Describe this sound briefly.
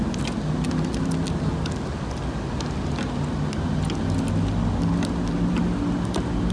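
Low hum of a motor vehicle engine, its pitch shifting slowly, with many scattered sharp clicks of house sparrows pecking at crumbs on a hard surface.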